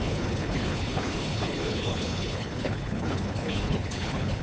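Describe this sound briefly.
Freight cars of a New England Central Railroad train rolling steadily past, a constant rumble with steel wheels clattering over the rail joints.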